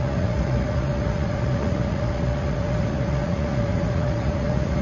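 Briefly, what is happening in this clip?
Steady cabin noise of a Boeing 787-9 in flight, heard from a window seat beside its GE GEnx engine: a low, even rumble of engines and airflow with a steady hum on top.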